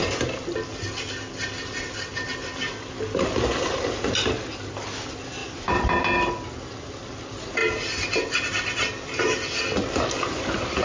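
Wooden spoon stirring and scraping chicken masala in an aluminium pot on a gas stove, with knocks of the spoon against the pot; a louder clatter comes about six seconds in.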